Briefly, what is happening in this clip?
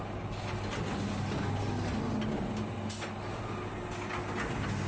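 Paint-roller finishing machine running.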